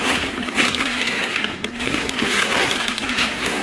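Plastic mailer bag and the plastic bags of clothes inside it crinkling and rustling as they are handled and pulled out, with irregular crackles.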